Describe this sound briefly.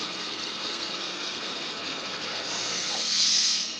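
Multi-spindle CNC router running with a steady machine hiss.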